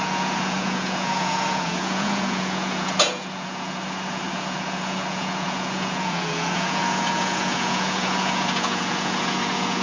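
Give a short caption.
Engine of a Rotomax XL GTCi compact drilling rig running steadily while drill pipe is pulled from the hole.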